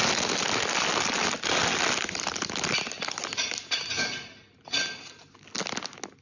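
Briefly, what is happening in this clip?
Plastic bag of wrapped chocolate pralines crinkling as it is handled and turned over, in long spells with short pauses.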